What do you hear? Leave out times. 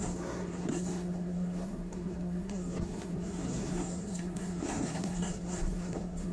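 Shrink-wrapped cardboard box being handled and turned: the plastic film crinkles and rustles, with a few light knocks of the box against the table.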